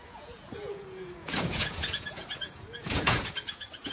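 Hydraulic lowrider hopping: the car's front end slams down on the pavement twice, heavy bangs about a second and a half apart, with crowd voices around it.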